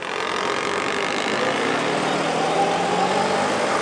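Road traffic: a steady mix of vehicle engines and passing cars on a busy street, fading in at the start.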